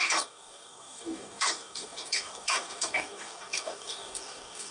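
Irregular light metallic clicks and taps as Phillips head bolts with star and flat washers are threaded by hand into the water cooler's mounting holes on the trolley frame, with a quick cluster of clicks at the start, then single ticks.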